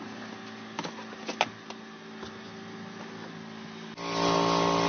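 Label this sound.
power tool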